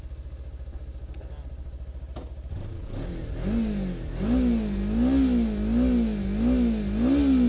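Kawasaki Ninja 300's parallel-twin engine fast-idling at about 2,000 rpm while it warms up from cold. In the middle it is revved gently up and down about five times in an even rhythm, then settles back to the steady idle.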